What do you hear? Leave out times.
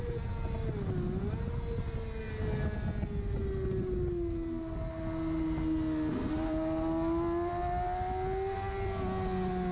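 Racing motorcycle engine at high revs, heard from an onboard camera at speed on a track: its pitch rises and falls steadily with throttle through the corners, with a few sharp dips and jumps as gears are changed. Low wind rush sits under the engine.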